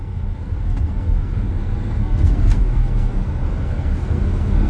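Steady low rumble of a car, picked up through a phone's microphone.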